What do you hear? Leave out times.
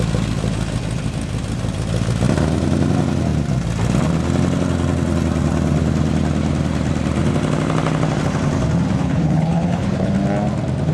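Car engine running, revving up and easing back down a few times.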